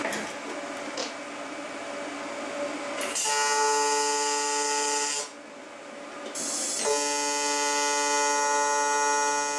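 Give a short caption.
AC TIG welding arc on aluminum, buzzing at about 120 Hz AC frequency.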